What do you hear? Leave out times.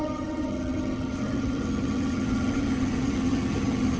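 Electric local train at a station.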